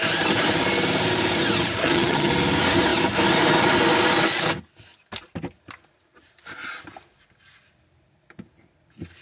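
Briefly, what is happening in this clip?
Makita BHP458 cordless combi drill boring through a floorboard with a Bosch Self Cut spade bit.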